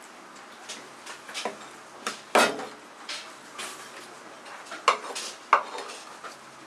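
Large kitchen knife working through a whole flounder on a plastic cutting board: scattered sharp knocks and clicks of the blade against the board, the loudest about two and a half seconds in, two more a little past the middle, and a short cluster near the end.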